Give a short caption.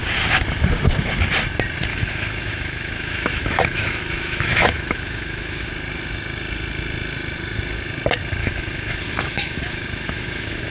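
Dirt bike engine running at idle.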